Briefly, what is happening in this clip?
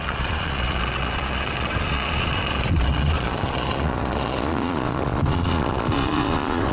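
Small two-stroke O.S. 15LA glow engine of a balsa RC plane running at low throttle as the plane taxis.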